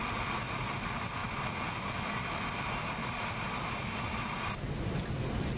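Jet engines and rushing airflow of a Boeing 777 freighter in the landing flare: a loud, steady rush with a steady whine in it. About four and a half seconds in, the whine drops away and a lower rumble is left.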